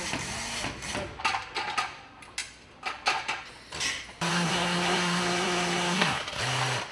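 Clanks and rattles of metal parts being handled, then an electric motor runs steadily for about two seconds and winds down, followed by two short lower-pitched bursts.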